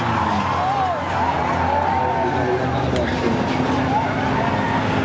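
A pack of front-wheel-drive skid plate race cars running at speed, engines droning, with wavering high squeals as the locked rear ends drag and slide on the asphalt.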